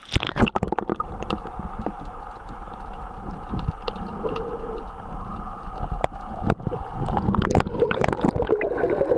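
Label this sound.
water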